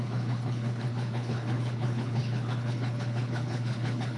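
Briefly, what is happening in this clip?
A steady low hum, with faint, brief high squeaks from three-week-old puppies now and then.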